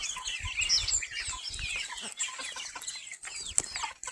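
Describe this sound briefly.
A flock of chickens feeding together, many birds clucking and chirping over one another, with scattered sharp ticks.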